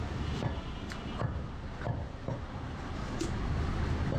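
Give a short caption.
Butcher's cleaver chopping goat ribs and meat on a wooden chopping block.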